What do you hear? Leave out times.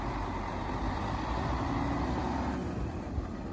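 Mercedes-Benz Axor 3236 concrete mixer truck's diesel engine idling, a dense rumble whose level rises and falls gently.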